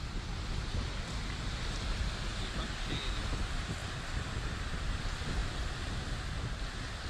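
Strong wind buffeting the microphone, a steady deep rumble, over small waves breaking and washing up a pebble beach.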